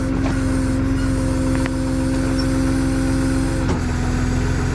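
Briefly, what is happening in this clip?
Tow truck's engine idling steadily close by, a constant low rumble with a steady hum whose pitch shifts slightly a few times.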